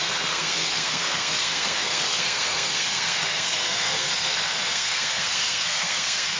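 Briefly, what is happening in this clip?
Diesel locomotive idling, a steady engine drone with a low hum.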